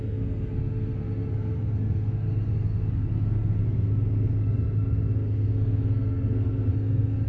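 A vehicle's engine drones steadily with a deep rumble, heard from inside the cab while it travels along the road. A few faint steady whines sit above the drone.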